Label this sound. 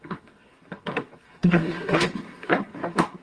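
plastic bucket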